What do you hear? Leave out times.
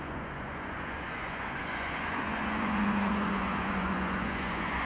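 Road traffic.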